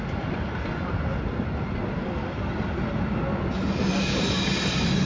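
Wooden Länderbahn-era passenger coaches rolling past on their wheels, a steady low rumble of wheels on rail. About four seconds in a high hissing sound comes in and carries on.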